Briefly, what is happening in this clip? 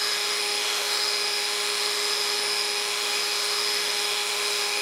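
Oster electric hand mixer running steadily, its motor whining as the beaters whip instant coffee, sugar and hot water into dalgona foam.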